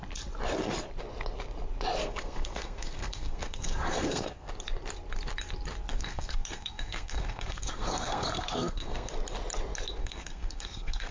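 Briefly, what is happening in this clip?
Close-miked eating: crunchy chewing of seeds mixed into yogurt, with a metal spoon scraping and clicking against a glass cup.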